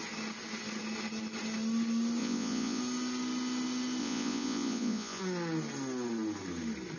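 Electric mixer grinder running with crushed crab claws in its steel jar: a loud, steady motor hum with a noisy grinding wash over it. About five seconds in it is switched off and the hum falls in pitch as the motor spins down, stopping just before the end.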